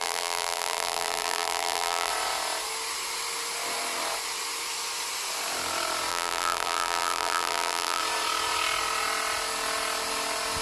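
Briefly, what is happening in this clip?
Electric drill spinning a purple abrasive stripping disc against the wheel-arch sheet metal to take off rust, a steady motor whine.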